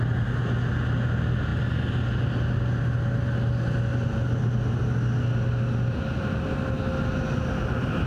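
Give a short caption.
N700 Series Shinkansen running noise heard from inside the cabin.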